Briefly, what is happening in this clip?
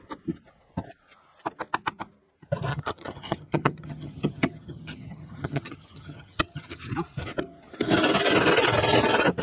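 Several sharp knocks and scraping on the aluminum boat hull.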